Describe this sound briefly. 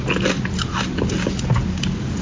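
Close-up crunching and chewing of ice dusted with matcha powder: dense, irregular crisp crunches as the ice is bitten and broken between the teeth, over a low steady hum.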